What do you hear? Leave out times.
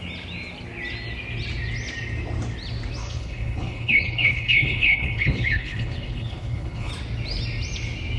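Small birds chirping in quick runs of short notes, on and off, over a steady low hum.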